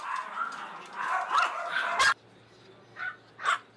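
Several small caged dogs barking and yipping over one another, stopping suddenly a little past two seconds in, followed by two short yips.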